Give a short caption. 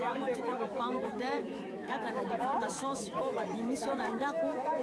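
Speech only: a woman talking, with other voices chattering around her throughout.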